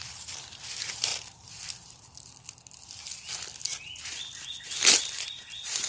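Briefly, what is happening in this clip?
Dry fallen bamboo leaves crunching and rustling in irregular bursts as they are stepped on and disturbed.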